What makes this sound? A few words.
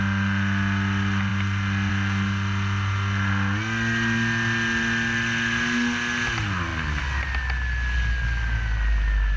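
model airplane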